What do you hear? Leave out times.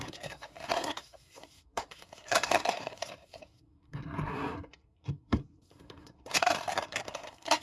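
Hard plastic toy parts clattering and scraping in irregular bursts as hands rummage through a plastic storage bin.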